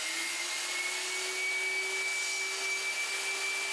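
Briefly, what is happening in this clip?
A workshop machine's electric motor running steadily with a high whine over a rush of noise.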